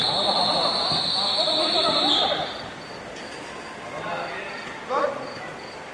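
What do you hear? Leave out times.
Players calling out during a five-a-side football game on an artificial-turf pitch.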